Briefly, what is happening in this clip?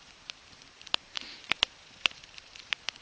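Wood campfire crackling.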